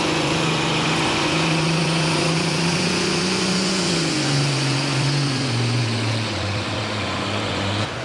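Pro stock pulling tractor's engine running flat out under load, its pitch holding steady and then falling in steps from about three and a half seconds in as the engine is pulled down. The sound cuts off abruptly near the end.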